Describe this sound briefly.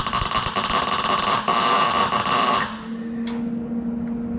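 Welding arc crackling while the rear axle's spring perches are tack welded to the axle tube.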